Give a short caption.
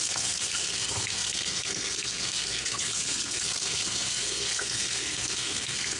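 Kitchen tap running a steady stream into the sink as greens are rinsed by hand in a metal strainer, with a few light clicks and knocks from the handling.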